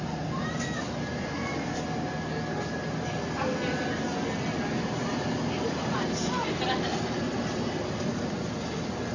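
Steady hum and rushing noise of a window air conditioner filling the room, with indistinct voices and a few light clicks over it.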